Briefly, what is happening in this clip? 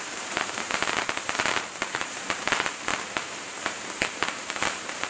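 Bright Star 2452 Wizards Wands hand-held firework fountain burning. It starts with a softer hiss as it catches.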